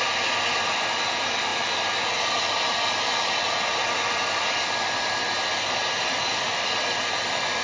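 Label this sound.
heat gun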